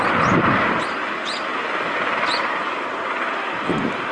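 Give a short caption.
Airbus Helicopters EC130T2 (H130) running on the ground, its Arriel 2D turboshaft and rotors turning.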